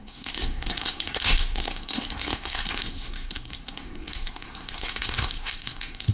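Foil pouch of a slabbed trading-card pack crinkling in the hands and being torn open at its sealed top, an irregular run of crackles and rips.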